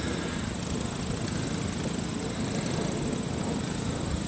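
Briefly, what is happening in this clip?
Light floatplane's engine running at low power, a steady low rumble as the plane slides across the grass on its floats after touching down. A few sharp clicks sound over it.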